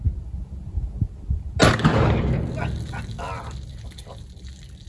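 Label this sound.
revolver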